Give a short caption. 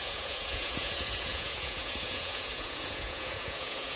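Diced chicken and potatoes frying in oil in a pot.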